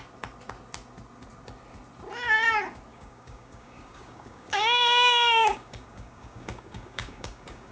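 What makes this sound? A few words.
cat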